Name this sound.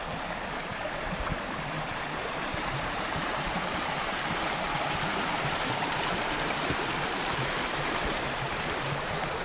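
stream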